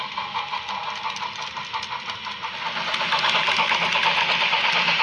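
Steam locomotive exhaust chuffing from an HO scale model freight train, a steady rhythmic beat that grows louder about two and a half seconds in as the locomotive comes by.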